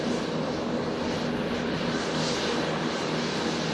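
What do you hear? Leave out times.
Boeing 747-8's four GEnx-2B turbofan engines running steadily as the jet taxis: a steady droning hum with a hiss over it.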